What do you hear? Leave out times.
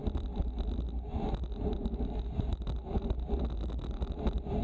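Steady rush of wind over the microphone of a camera riding in a pack of racing bicycles, a heavy low rumble with road and tyre noise mixed in.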